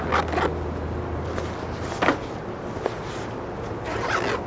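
Nylon duffel bag being handled and unfolded: short scuffs and rustles of the fabric in the first second, a sharper scrape a little past two seconds, and a longer rustle near the end.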